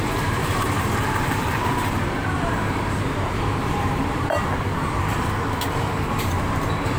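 Steady background noise with a single sharp metallic clink of a stainless-steel mug about halfway through, ringing briefly.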